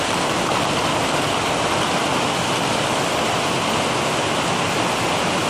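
Heavy rain falling steadily, an even hiss with no thunder.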